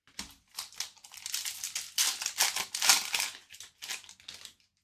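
Foil hockey card pack being torn open and crinkled in the hands: an irregular crackling rustle that starts about a third of a second in and dies away near the end.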